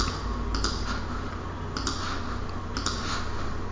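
Computer mouse clicking, a handful of separate quiet clicks spread across a few seconds, as folders and a file are selected in a file dialog.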